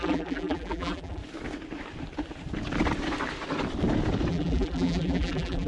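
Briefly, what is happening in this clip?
Wind buffeting an action camera's microphone while riding an e-mountain bike on a rough trail, with knocks and rattles from the bike.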